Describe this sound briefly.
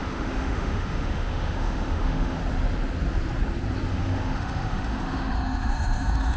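Urban road traffic.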